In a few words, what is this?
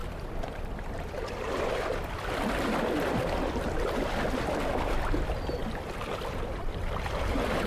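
waves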